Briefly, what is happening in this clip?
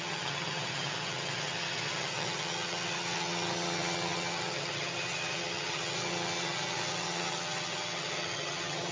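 Log Father LF 2236 portable band sawmill: its engine runs at low speed with a low rumble.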